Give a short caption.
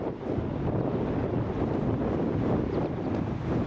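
Wind buffeting the microphone: a steady, rough low rumble throughout.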